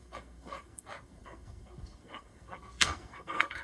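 Boxer dog panting in quick short breaths, about three a second, while working pebbles on a coffee table with his mouth. About three seconds in there is a sharp click, the loudest sound, followed by a rapid run of breaths.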